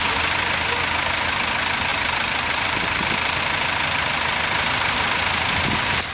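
Vehicle engines idling: a steady low hum that drops away with a cut near the end.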